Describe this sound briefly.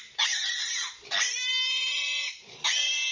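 Piglets squealing loudly and shrilly while being restrained and injected with ivermectin dewormer, in repeated piercing cries.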